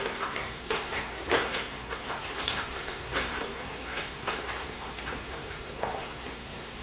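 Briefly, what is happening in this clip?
A person chewing a large, whole-bite sushi roll with the mouth closed: faint, irregular clicks and smacks from the mouth.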